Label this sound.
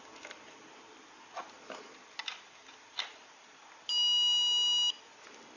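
goggles buzzer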